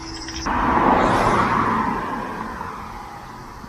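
A car passing on the road close by, its tyre and engine noise swelling about a second in and fading away.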